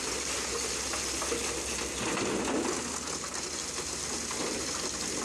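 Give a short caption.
High-pressure water jet from a hose wand spraying steadily against a concrete mixer truck's chute and drum, washing out leftover concrete.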